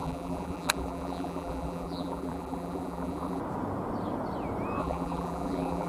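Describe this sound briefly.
Distant drone of the Piper PA-28-180 Cherokee's four-cylinder piston engine and propeller passing overhead, growing slightly louder as the plane approaches.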